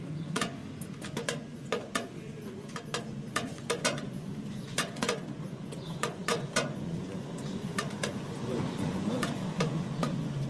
Toplicin venac, water dripping, Belgrade